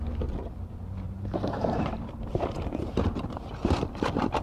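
Cardboard box and plastic packaging being handled and rummaged through: rustling with irregular light knocks and clicks, starting about one and a half seconds in, over a faint steady low hum.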